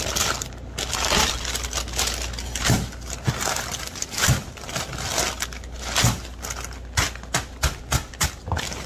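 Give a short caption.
Plastic zipper storage bag crinkling and rustling as soft shaved ice from a blender is scooped and packed into it by hand.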